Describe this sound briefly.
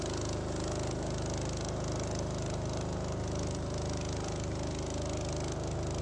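Motorboat engine running steadily at a constant pitch, with water rushing along the hull.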